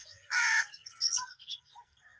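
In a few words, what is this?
crow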